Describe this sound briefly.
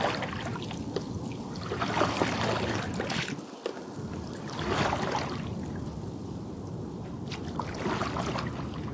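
Double-bladed kayak paddle strokes in calm water.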